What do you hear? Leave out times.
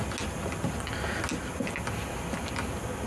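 Irregular sharp clicks and taps from the hard plastic housing of an Apple yoyo power adapter being handled and worked with a knife.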